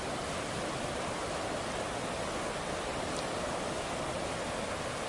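Rushing river water over rapids: a steady, even noise.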